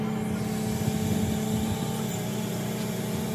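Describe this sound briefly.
An engine or motor running steadily, with a constant droning hum.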